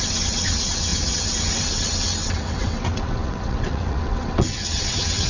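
Fishing reel drag buzzing as a hooked salmon pulls line off the spool, in two runs: one of about three seconds, then another starting a little past four seconds in. Under it runs the steady low hum of the boat's outboard motor.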